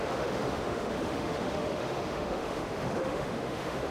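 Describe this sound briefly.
Surf washing and breaking with wind buffeting the microphone, a steady rushing noise.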